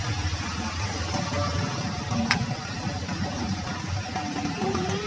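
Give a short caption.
A steady low rumble.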